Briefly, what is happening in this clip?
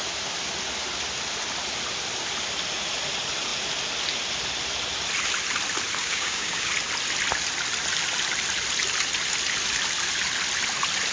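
Rainwater runoff flowing in a thin sheet down stone steps and across stone paving, spilling over each step edge with a steady rushing stream sound.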